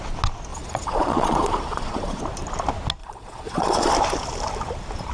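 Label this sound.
water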